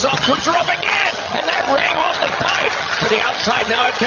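Ice hockey game sound: sharp clacks of sticks and puck over steady arena crowd noise, with a voice talking over it.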